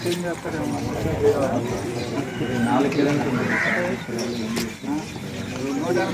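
Men talking in a group conversation, their words indistinct.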